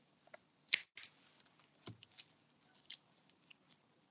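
Scattered faint clicks and ticks in a small room, the loudest about a second in, with a light knock about two seconds in.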